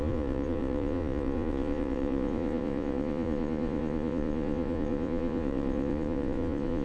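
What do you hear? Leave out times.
Narrowboat's diesel engine running steadily under way, with a steady hum and a stack of even engine notes.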